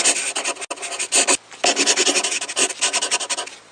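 Pen scratching on paper as a signature is written: a run of quick, rasping strokes with a short pause about one and a half seconds in.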